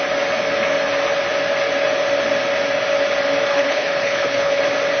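Monarch 10EE toolroom lathe running on its 5 hp main motor and solid-state inverter drive, spindle turning with the power feed engaged: a steady mechanical hum with one whine held at a constant pitch.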